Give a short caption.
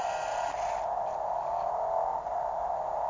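Mould King 20014 brick-built RC Tiger tank running: its electric drive motors and gears whir under the engine sound from its built-in sound module's small speaker.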